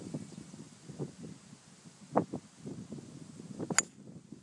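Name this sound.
golf club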